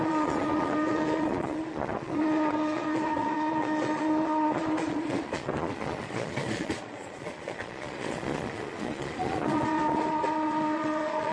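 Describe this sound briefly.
Passenger train running at speed with steady wheel rumble and clickety-clack, heard from a coach. Its old WAM electric locomotive sounds long, steady blasts on its air horn.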